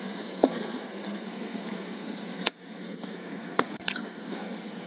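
A handful of sharp computer mouse clicks, one pair close together about three and a half seconds in, over a steady background hiss.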